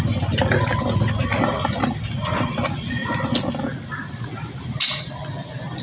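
Insects chirring steadily in a high, thin tone, over a low rumbling noise that eases after about four seconds. About five seconds in comes a single sharp snap.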